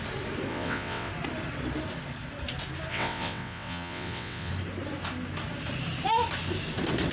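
Pigeons cooing faintly in the loft, then near the end a flock of pigeons bursting out of the door in a rush of flapping wings that grows louder.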